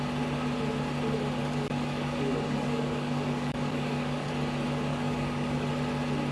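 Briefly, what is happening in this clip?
Steady hum and whir of a small running motor, a constant low drone under an even hiss.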